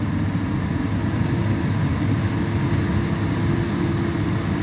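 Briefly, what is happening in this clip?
Komatsu PC200 hydraulic excavator's diesel engine running steadily under working load. Its pitch steps up and down slightly as the machine digs and swings.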